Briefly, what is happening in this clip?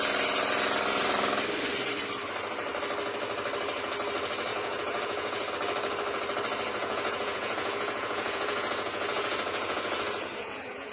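Yanmar diesel engine driving a 3 kVA dynamo, running loud just after starting.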